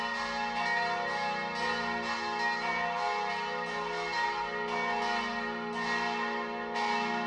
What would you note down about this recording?
St. Isztvan Basilicas bells recorded from the window at the fourth floor of adjacent building.